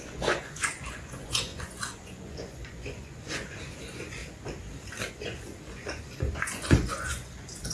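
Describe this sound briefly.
A person chewing plain roti with curry close to the microphone: soft wet mouth clicks and smacks at an irregular pace.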